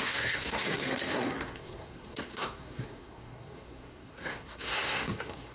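Hands and drafting rulers sliding over large sheets of pattern paper on a table, with a long scraping rustle at the start, two light knocks about two seconds in, and another short rustle near the end.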